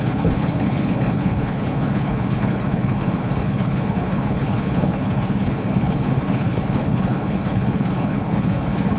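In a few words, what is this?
room tone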